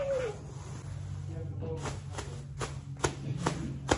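A large clear plastic bag crinkling and snapping as it is shaken and handled, with a run of sharp crackles in the second half. A short, falling, squeal-like voice sounds at the very start.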